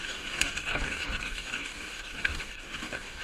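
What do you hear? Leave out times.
ATV engine running as the quad rides a rough, rocky forest trail, with frequent irregular knocks and bumps from the terrain.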